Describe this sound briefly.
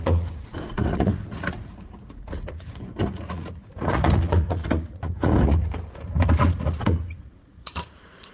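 A screwdriver prodding and scraping the rusted-through underbody of an Opel Kadett Caravan, with irregular bursts of knocks, scrapes and clinks as rotten metal and underseal crack and flake away.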